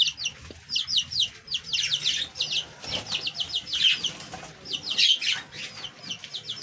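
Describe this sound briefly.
A flock of small cage birds chirping rapidly and without pause, many high calls overlapping.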